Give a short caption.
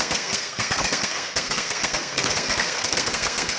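A 1000-round 5 Star sawa, a long belt of linked firecrackers, going off in a continuous rapid chain of sharp bangs.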